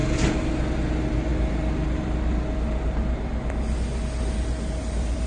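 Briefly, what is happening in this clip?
V65 diesel locomotive running as it slowly pulls a train of wagons and coaches past, with a steady whine over the engine hum that gradually fades as the locomotive draws away.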